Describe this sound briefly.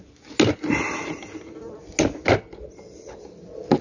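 Irregular sharp clicks and knocks of hard plastic parts and hand tools as a Philips Performer Pro vacuum cleaner's plastic housing is taken apart.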